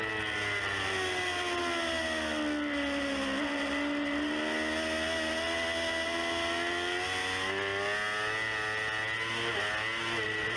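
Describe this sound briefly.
Stock 2018 Yamaha R6's 600 cc inline-four engine at racing revs.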